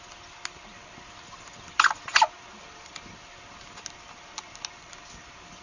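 Steel chisel paring wood inside the mouth of a small wooden hand plane: two short, sharp scraping cuts about half a second apart in the middle, with a few faint ticks of the blade against the wood around them.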